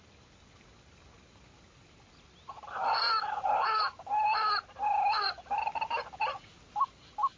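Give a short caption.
Pheasant calling.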